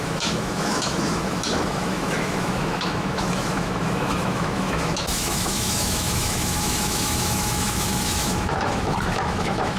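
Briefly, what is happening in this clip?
Restaurant kitchen work: metal utensils and pans clatter and knock over a steady low hum.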